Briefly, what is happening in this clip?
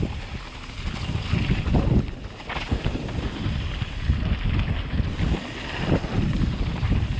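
Wind rushing over a chest-mounted action camera's microphone on a mountain bike descending a dirt singletrack, with tyre noise on the dirt and knocks as the bike goes over bumps. The noise surges and eases with speed, and a few harder knocks stand out.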